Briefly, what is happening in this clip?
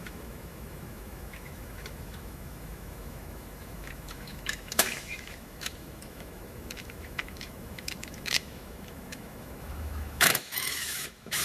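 Hand tools and small metal parts of a Honda GX35 brush-cutter engine clicking and clinking during disassembly.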